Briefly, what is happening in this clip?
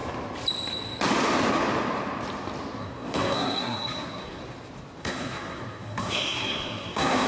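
Badminton rackets striking a shuttlecock back and forth in a fast doubles rally.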